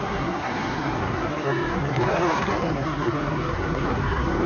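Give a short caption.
Twin 1,200 hp Mercury engines of an MTI 48 offshore powerboat running steadily at high speed, about 133 mph, a constant engine drone mixed with rushing wind and water.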